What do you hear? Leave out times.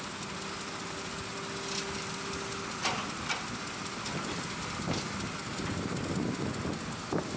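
Hitachi hydraulic excavator's diesel engine running steadily as it digs, with scraping and clatter of the bucket in soil and stones.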